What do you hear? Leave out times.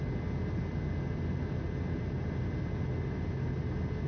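Steady cabin noise of a Boeing 717 in flight, heard from inside the cabin: a constant low rumble from its two rear-mounted Rolls-Royce BR715 turbofans and the airflow, with a faint steady hum on top.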